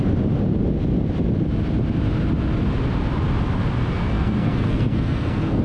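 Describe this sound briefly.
Yamaha MT-07's parallel-twin engine pulling through the upper gears as the bike accelerates, its rising note soon buried under a heavy rush of wind on the microphone.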